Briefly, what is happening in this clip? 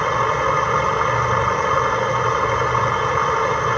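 Onboard sound of an HO-scale ScaleTrains CIMC 53' reefer container: the refrigeration unit's running sound, a steady engine-like hum from the model's small speaker.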